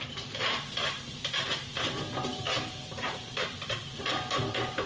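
Chopped onion scraped with a spatula into hot olive oil in the steel bowl of a Kenwood Cooking Chef Gourmet heated to 120 °C. Repeated scrapes and taps against the bowl, about two a second, over a low sizzle as the onion starts to sweat.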